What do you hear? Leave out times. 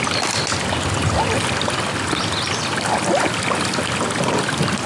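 Small waves lapping and trickling against a kayak hull, with a few sharp clicks.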